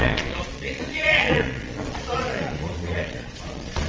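Pro wrestling in the ring: voices shouting over thuds of feet on the ring mat, with a sharp hit right at the end as the two wrestlers collide.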